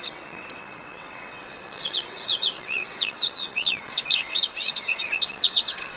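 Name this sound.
bird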